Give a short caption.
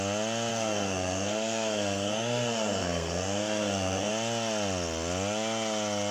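Old two-stroke chainsaw at full throttle cutting into the trunk of a large tree.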